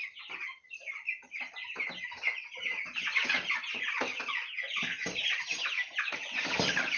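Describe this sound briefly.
A flock of young broiler chickens peeping and clucking continuously, with bursts of wing flapping and scattered knocks and rustles as birds are handled in a plastic crate.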